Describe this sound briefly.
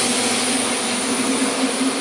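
Two-car diesel multiple unit running away along the track, its engine drone and wheel-on-rail noise fading steadily as it recedes.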